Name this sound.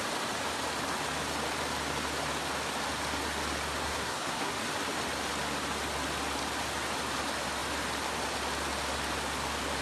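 waterfall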